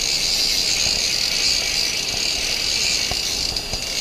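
A steady high-pitched hiss, with a couple of faint ticks about three seconds in.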